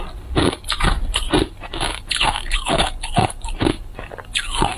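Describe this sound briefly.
Hard ice coated in matcha powder being bitten and chewed.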